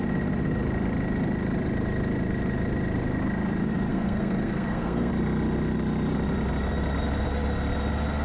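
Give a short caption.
Racing go-kart engine heard onboard, revving up and down as the kart accelerates and lifts off for corners.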